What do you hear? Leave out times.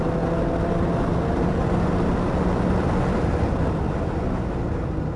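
Porsche 911 GT3 flat-six engine pulling hard through several upshifts, its pitch rising and stepping down at each shift. At full speed on the straight, a loud rush of wind and road noise builds over the engine.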